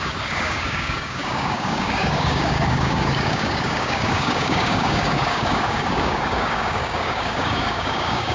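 Road traffic heard from a moving motorbike: a steady hum of engines and tyres with wind on the microphone, and a lower rumble swelling about two to three seconds in.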